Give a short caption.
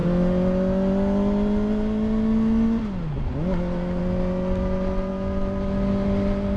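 Kawasaki Ninja ZX-4RR's 399 cc inline-four accelerating hard.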